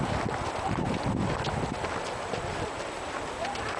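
Footsteps on a dirt trail, an irregular series of short knocks as someone walks.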